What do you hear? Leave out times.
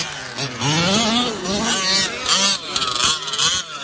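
Small two-stroke gasoline engine of a 1/5-scale RC off-road car revving up and down again and again as it is driven hard.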